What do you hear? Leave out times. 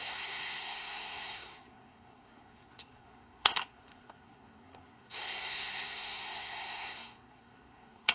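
Small cordless electric screwdriver backing out 2.5 mm hex screws, three short runs of its motor, each starting with a rising whine as it spins up. Light clicks come between the runs.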